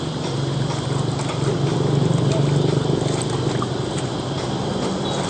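Steady low mechanical hum with people talking, and light splashing of water as hands scrub rat carcasses in a plastic basin.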